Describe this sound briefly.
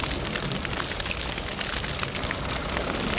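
A large fire burning.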